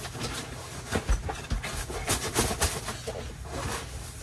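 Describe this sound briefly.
Handling noise from a self-inflating sleeping pad being carried and unrolled on a carpeted floor.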